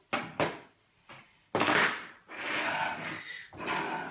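Metal parts of a 3D printer's Z-axis platform assembly being handled on a wooden table: two sharp knocks, a louder clatter about two seconds in, then scraping and rubbing of metal against metal and wood.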